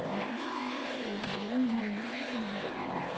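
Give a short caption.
Peugeot 207 Super 2000 rally car's naturally aspirated two-litre four-cylinder engine revving hard around a hairpin: the pitch dives on the brakes and climbs back as it accelerates out, several times over.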